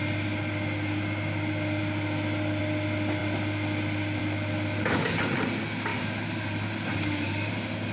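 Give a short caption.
Tracked excavator's diesel engine running steadily with a low drone while the machine works a muddy slope, with a few knocks along the way.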